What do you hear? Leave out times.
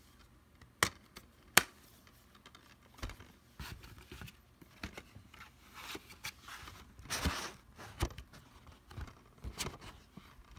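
Plastic DVD case and its cardboard slipcover being handled.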